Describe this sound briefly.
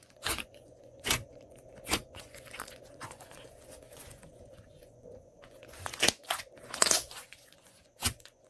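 Hands squishing, poking and stretching glossy slime: a fast, irregular run of wet pops, clicks and crackles, busier in a few stretches.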